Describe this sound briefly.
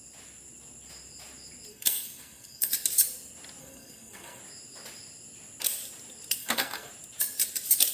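Spring-loaded desoldering pump being cocked and fired while solder is melted off a circuit board: sharp clicks and snaps in scattered clusters, with a faint steady high whine underneath.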